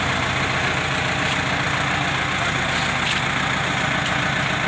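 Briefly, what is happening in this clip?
Diesel engine of an Escorts Hydra 14 mobile crane running steadily under load while it hoists a heavy fuel storage tank.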